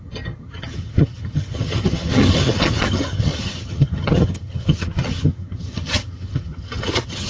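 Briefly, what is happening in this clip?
Handling and rummaging noises: irregular rustling, scraping and knocking of things being moved about.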